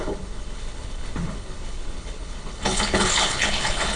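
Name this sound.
liquid pouring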